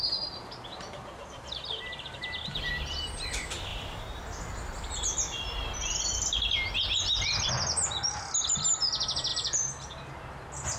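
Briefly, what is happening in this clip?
Wild birds singing in the countryside, several songs overlapping, with the recording cutting to a new place a few times.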